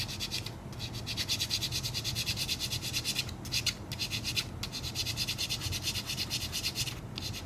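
Small hand file scraping in quick back-and-forth strokes on part of a VFC gas blowback airsoft magazine, in several runs broken by short pauses about a half, three and a half, four and a half and seven seconds in. The part is being filed thinner to fix a gas leak at the magazine catch slot. A single sharp click comes right at the end.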